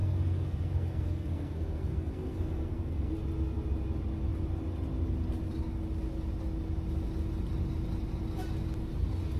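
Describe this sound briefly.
Scania N230UD OmniCity double-decker bus's diesel engine and ZF gearbox, heard from inside the passenger saloon as the bus drives through town. The engine note swells and eases several times with the throttle over a steady hum.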